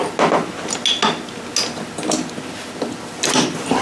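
Sharp metal clicks and clinks from a two-legged steel puller and its wrench worked against a tight gear on a gearbox mainshaft spline, about seven spread irregularly, the loudest a little after three seconds in.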